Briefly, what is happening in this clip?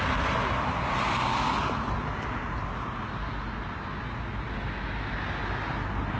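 Road traffic.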